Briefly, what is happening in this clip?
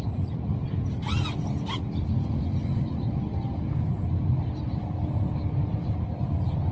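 Steady low rumbling outdoor noise.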